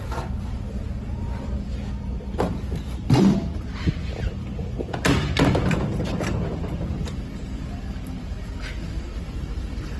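Knocks against the pickup's body and aluminum topper: a loud ringing thump about three seconds in, then two sharp knocks about five seconds in, over a steady low hum.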